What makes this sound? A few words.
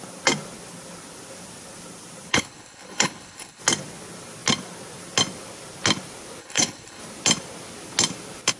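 hammer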